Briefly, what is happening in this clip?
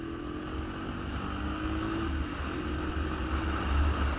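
Honda ATC 250SX three-wheelers' single-cylinder four-stroke engines running under way over rough ground, with a low rumble throughout.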